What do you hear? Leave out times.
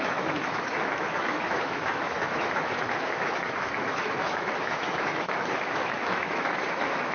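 Sustained applause from a large hall full of delegates clapping, a dense, steady ovation that neither swells nor fades.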